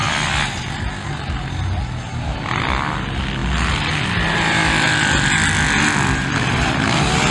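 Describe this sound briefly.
Motocross dirt bike engines revving hard and easing off as riders race around the track, the pitch rising and falling again and again.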